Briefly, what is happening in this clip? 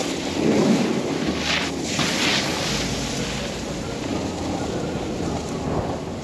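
Snowboard sliding and carving over slushy spring snow, a steady scraping rush, with wind buffeting the microphone.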